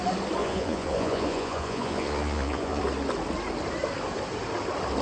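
Steady rush of flowing water in a lazy-river pool, with faint voices in the background.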